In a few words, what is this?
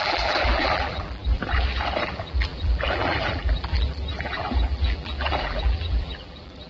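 water splash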